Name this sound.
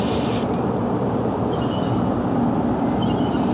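aerosol spray can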